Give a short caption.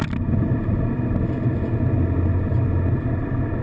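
Motorcycle engine running at steady cruising speed with wind noise, heard from behind the windscreen, with a few brief sharp clicks.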